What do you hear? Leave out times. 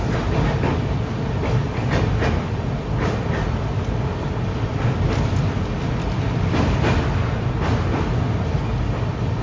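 Passenger train running along the track: a steady low rumble, with irregular sharp clicks as the wheels cross rail joints and points.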